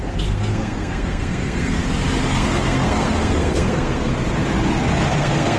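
Road traffic going by, a steady noise that swells near the end as a vehicle passes close.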